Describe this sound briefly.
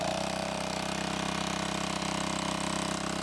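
Small 2 to 3 horsepower gasoline engine on a portable water pump starting up.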